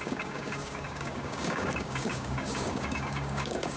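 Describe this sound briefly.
A small engine running steadily in the background, sounding like someone's chainsaw, under the rustle and knocks of a cardboard box being handled and stood up on a tiled table.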